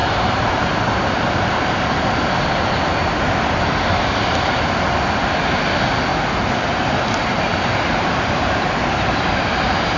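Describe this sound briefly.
Steady, even rumble of a distant Boeing 747 jet airliner flying overhead, over outdoor urban background noise, with a faint steady high whine.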